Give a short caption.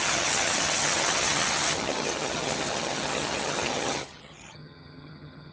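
Creek water rushing and splashing over rocks in a small cascade, heard close up as a loud, steady rush.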